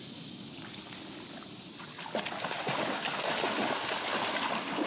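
Creek water running steadily, then, about two seconds in, a Siberian husky puppy and a German Shepherd plunging and tussling through the shallow water, with splashing that grows louder.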